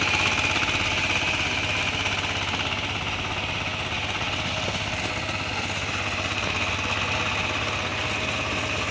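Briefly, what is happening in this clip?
VST power tiller's engine running steadily while its rotary tiller works through grassy soil.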